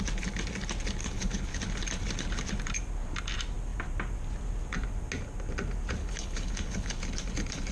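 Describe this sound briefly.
Socket ratchet clicking in quick runs as the M8 bolts of a motorcycle engine's alternator casing are undone.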